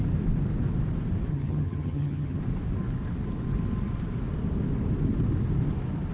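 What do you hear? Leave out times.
A long roll of thunder over steady light rain.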